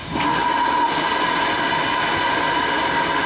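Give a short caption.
GWR 1400 class 0-4-2T steam tank engine: after a quieter stretch of steady low hum.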